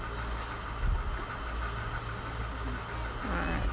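A motor humming steadily at a low pitch, with one thump about a second in.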